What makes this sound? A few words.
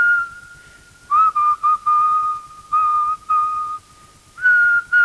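whistling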